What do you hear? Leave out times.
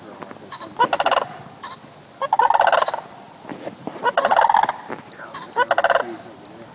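Sandhill cranes giving their rolling, rattling calls, one group answering another.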